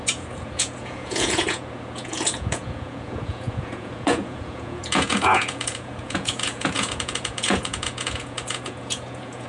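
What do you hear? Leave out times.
Close-miked mouth sounds of eating rice and pork adobo by hand.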